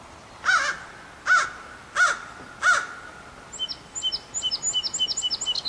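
Four loud bird calls in a row, about two-thirds of a second apart, followed by a quick run of short, high-pitched chirping notes lasting a couple of seconds.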